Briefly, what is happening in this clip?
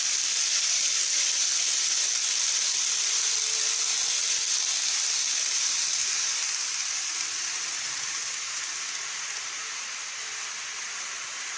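N-gauge model train running round a curved model viaduct track.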